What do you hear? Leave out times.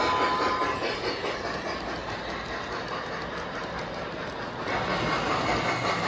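G scale model trains running on a layout: a steady rumble of wheels on the rails and motors.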